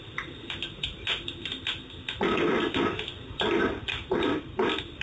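Mustard, cumin and fenugreek seeds crackling and popping irregularly as they splutter in hot ghee in a kadai. From about two seconds in, a wooden spatula stirring the seeds adds louder clusters of sound.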